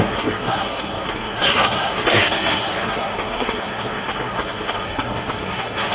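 Ice hockey play in a rink: a steady hiss of skates and arena noise, broken by sharp knocks of sticks and puck. There is one knock right at the start, then two close together about two seconds in, the second the loudest.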